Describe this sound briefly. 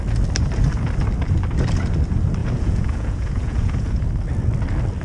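Mountain bike descending a dry dirt forest trail: wind buffeting the microphone over the rumble of tyres on the ground, with scattered clicks and rattles from the bike.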